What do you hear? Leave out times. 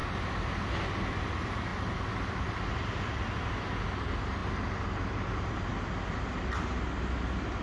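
Scania 770S truck's 16.4-litre V8 diesel idling steadily with a low rumble.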